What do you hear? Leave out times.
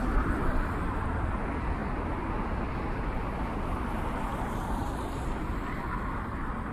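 Traffic and road noise heard from a bicycle.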